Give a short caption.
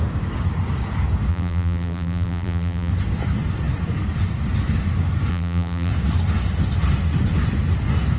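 Freight rail train loaded with long welded rail strands rolling past: a steady low rumble.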